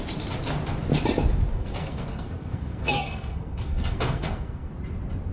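Metal hand tools and parts being handled while working on a tractor: scattered light knocks and rustling, with one sharp metallic clink about three seconds in that rings briefly.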